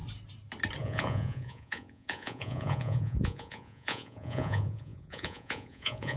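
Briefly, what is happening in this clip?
Crescent adjustable wrench tightening a gauge-glass valve onto its threaded boiler tapping.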